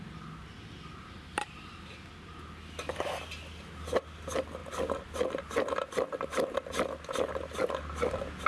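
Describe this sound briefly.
Pieces of tender jackfruit tossed by hand in a metal bowl to coat them with turmeric, the chunks knocking against the bowl in quick, irregular clatters.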